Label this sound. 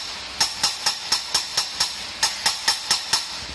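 electric drill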